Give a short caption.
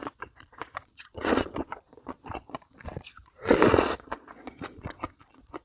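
A person eating close to the microphone, with wet chewing and crunching through a rapid run of short clicks.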